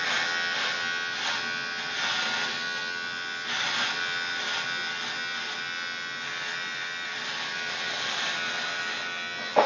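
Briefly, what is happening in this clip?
Electric shaver buzzing steadily as it is worked through a thick beard, with irregular crackles as it cuts the hair.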